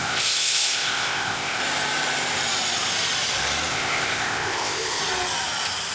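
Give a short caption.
Diesel engine of a log-laden logging truck running hard as the truck struggles stuck in deep mud.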